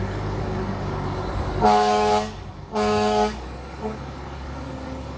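Fire engine's air horn sounding two short blasts about a second apart, each about half a second long, with a brief faint toot after, over the truck's engine running as it drives past.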